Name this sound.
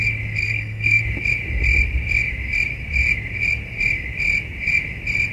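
cricket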